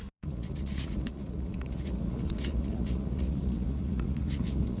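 Jet airliner heard from inside the cabin as it rolls along the runway: a steady, loud rumble of engines and wheels with light cabin rattles, after a sudden edit cut to silence near the start.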